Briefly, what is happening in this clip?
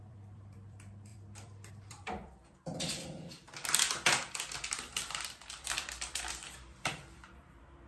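Quick, irregular light taps and clicks of a small kitchen strainer or utensil being tapped while cocoa powder is dusted over a tiramisu.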